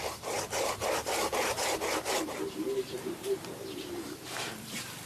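Raw cassava being grated by hand: rhythmic scraping strokes, about five a second, for about two seconds, then fainter and more scattered.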